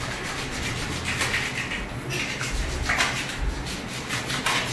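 Soapy hands rubbing together as the backs of the hands are scrubbed during handwashing: faint, in several separate strokes.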